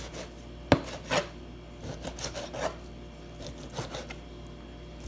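Kitchen knife slicing raw boneless chicken thighs into strips on a plastic cutting board: the blade drawing through the meat and knocking irregularly on the board, the sharpest knock about half a second in.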